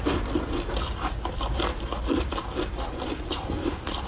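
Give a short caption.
Shaved and crushed ice being bitten and chewed, a dense, continuous run of small crisp crunches.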